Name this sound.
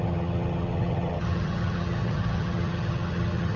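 car engine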